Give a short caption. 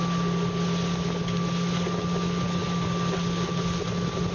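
Motorboat engine running steadily at towing speed, a constant even hum, over the rush of the wake and wind buffeting the microphone.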